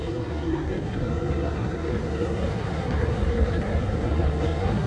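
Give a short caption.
Bobcat S70 skid steer's three-cylinder Kubota diesel running steadily at idle.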